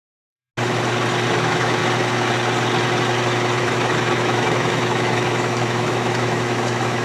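Atlas/Craftsman 12-inch lathe running with a half-inch end mill taking a light milling cut across the end of aluminum stock: a steady machine hum with cutting noise. It starts abruptly out of silence about a second in.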